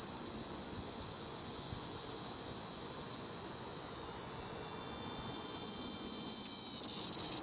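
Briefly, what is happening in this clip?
A cicada singing at close range.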